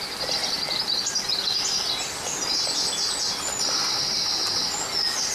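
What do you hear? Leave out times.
A songbird singing faintly in the background.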